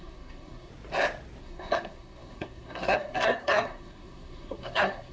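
A thick mint milkshake sucked up through a straw: a series of short, rasping slurps, several in quick succession in the middle.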